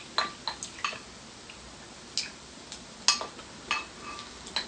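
Chopsticks clicking against a small glass bowl as food is picked up: about ten faint, short clicks at an uneven pace, some with a brief glassy ring.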